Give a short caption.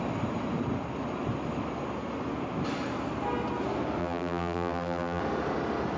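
Bombardier R62A subway train moving along the track.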